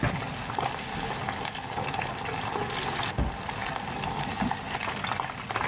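Vegetable tempura deep-frying in a small pot of hot oil: a steady, crackling sizzle full of small sharp pops.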